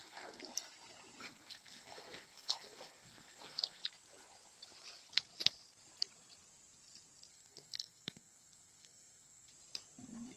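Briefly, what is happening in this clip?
Footsteps wading and splashing through shallow river water, fading as the wader moves away.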